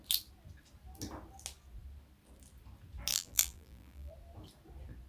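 Cooked crayfish shell being cracked and peeled apart by hand: a few short, crisp snaps, one near the start, then a pair at about a second in and another pair at about three seconds in, with faint rustling between.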